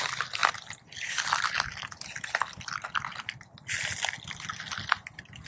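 Footsteps crunching and rustling through dry pine straw mulch, a run of uneven steps.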